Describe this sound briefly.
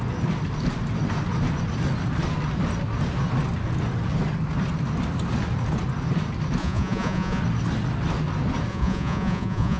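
A Heyn-built Berg- und Talbahn roundabout running, a steady rumble and clatter of its cars and gearing as they roll over the undulating track.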